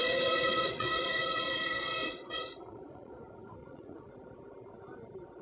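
A vehicle horn honks in three blasts, two long and one short, ending after about two and a half seconds. Insects chirp steadily in a fast, even rhythm throughout.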